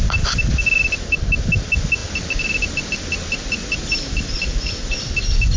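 Handheld metal-detecting pinpointer beeping in short even pulses, about four a second, the kind of pulsing that signals metal close to the probe. A few sharp knocks near the start and low handling rumble underneath.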